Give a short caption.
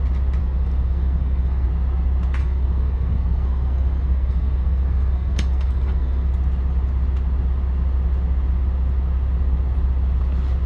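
Volvo D10A six-cylinder diesel of a Volvo Super Olympian double-decker bus idling at a standstill, heard from inside the bus as a steady low hum along with its radiator cooling fan.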